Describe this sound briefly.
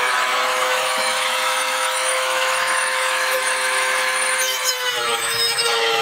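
Small high-speed power tool motor running steadily while cutting through a plastic housing.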